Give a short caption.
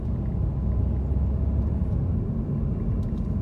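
Car's engine and tyre rumble heard from inside the cabin as it pulls away from a standstill.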